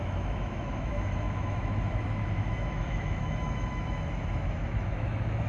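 3000 class diesel multiple unit approaching, its diesel engines running with a steady low drone and a faint thin whine.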